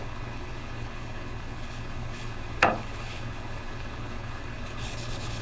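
Micro-mesh pad wet-sanding a cattle horn by hand: quick back-and-forth scrubbing strokes pick up near the end. There is a single sharp click about halfway through, over a steady low hum.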